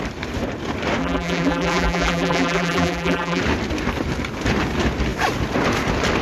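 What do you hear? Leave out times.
Steady rain falling on a tent, heard from inside, with many separate drops striking the fabric.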